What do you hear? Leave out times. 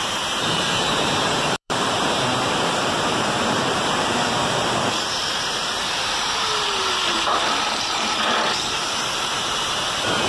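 Angle grinder's cutting disc cutting through the thin steel of a washing-machine spin drum: a steady, high, hissing grind that runs almost without break.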